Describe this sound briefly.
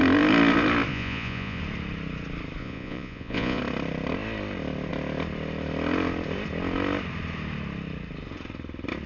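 Dirt bike engine being ridden off-road, repeatedly revving up and easing off as the rider works the throttle through the trail.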